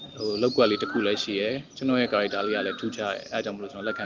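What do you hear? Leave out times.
A man speaking, with birds calling in the background: several short, high whistled notes that rise and fall, heard between his phrases.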